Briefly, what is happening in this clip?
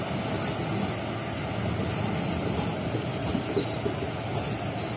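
Indian Railways passenger coaches rolling past as an express train pulls out of the station: a steady rumble of wheels on the rails.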